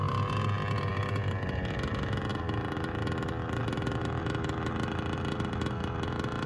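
Enforcer Stingray RC hydroplane's engine dropping in pitch as it comes off the throttle, then running steadily at low speed.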